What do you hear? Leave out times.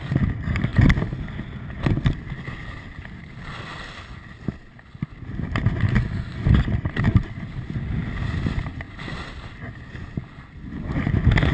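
Skis running and scraping over packed snow, with wind rushing over the microphone.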